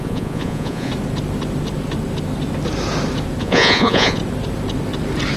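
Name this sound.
chess clock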